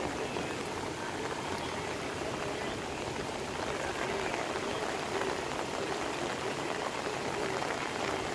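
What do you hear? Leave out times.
Floodwater rushing steadily across a roadway, a continuous even wash of water noise.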